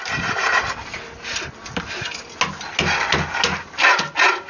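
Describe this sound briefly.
Walnuts being cracked with a hand-held stone on a wooden board: a run of sharp cracks and knocks, with a rubbing rustle of shells in between.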